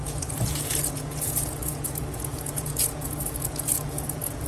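Hands molding raw ground-meat meatballs and setting them down: soft, irregular little pats and clicks over a steady low hum.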